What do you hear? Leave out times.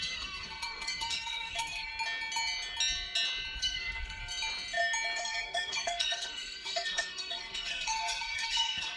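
Cowbells on grazing cattle clanking and ringing, an irregular, overlapping jangle of bells at several different pitches.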